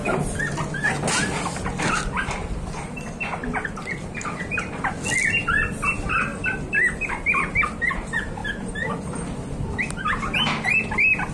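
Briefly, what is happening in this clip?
Young Shih Tzu puppies whimpering and squeaking: many short, high-pitched calls, repeated almost without a break.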